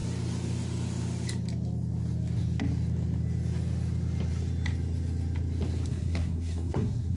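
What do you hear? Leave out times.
Carpet-cleaning machine motor running steadily with a low hum.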